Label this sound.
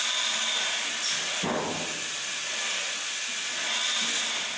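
stationary engine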